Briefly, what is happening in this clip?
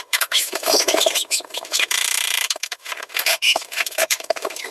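A small crowbar scraping, prying and knocking at wooden kitchen cabinets and shelving during demolition. It comes as a rapid, choppy stream of short ticking clatters broken by brief gaps of silence.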